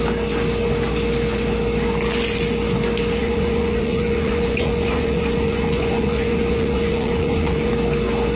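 A steady machine hum with one constant tone runs throughout. About two seconds in comes a short crunch as a grilled panini is bitten, followed by faint chewing.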